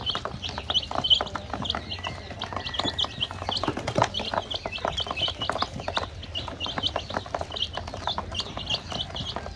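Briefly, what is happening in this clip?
A flock of baby chicks peeping constantly as they feed.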